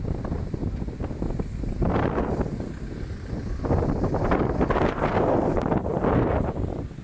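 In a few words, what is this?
wind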